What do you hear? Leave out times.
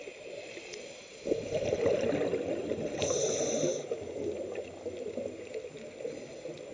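Underwater breathing through a scuba regulator.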